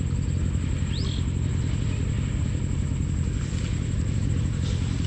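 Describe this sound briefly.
A steady low hum, like a distant engine, with small birds chirping briefly several times over it.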